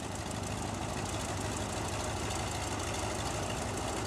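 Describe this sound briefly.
CAC Wirraway's Pratt & Whitney R-1340 Wasp nine-cylinder radial engine and propeller running at idle, soon after starting.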